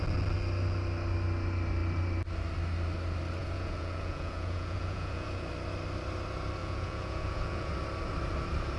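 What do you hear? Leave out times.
Motorcycle engine running at a steady cruise with heavy wind rumble on the microphone and road noise.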